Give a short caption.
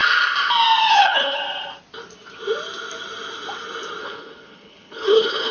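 Ghostly groaning and heavy breathing from the dungeon's 'ghost'. It comes in two loud spells.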